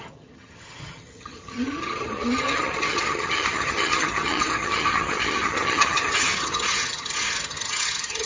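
Aventon Aventure e-bike drivetrain turning as the crank is pedalled by hand: the chain runs over the chainring, cassette and Shimano Acera rear derailleur with a steady mechanical rattling and clicking that starts about one and a half seconds in and grows louder. This is the drivetrain the owner says has chain and rear-wheel issues.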